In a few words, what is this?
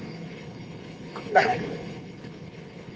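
breath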